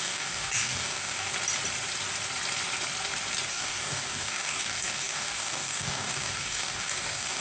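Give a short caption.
Chicken pieces and onions frying in a pan with a steady sizzle.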